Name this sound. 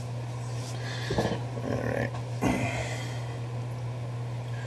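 tap water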